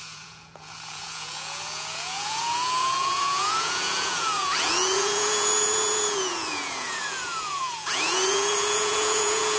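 Makita 6510LVR 3/8-inch corded carpenter's drill, its small 3-amp motor running free with no bit: the variable-speed trigger is eased in so the whine rises slowly, then it is pulled fully twice. Each time the motor spins up quickly to a high, steady whine and coasts down with a falling whine when the trigger is let go. It sounds like it is spinning mighty fast.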